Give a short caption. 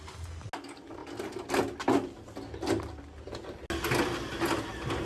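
Heavy wooden tree stumps being handled and wheeled on a small caster dolly.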